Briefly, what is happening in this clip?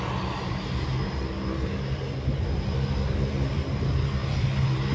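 Turboprop engines and propellers of a DHC Dash 8-400 airliner running as it moves along the runway.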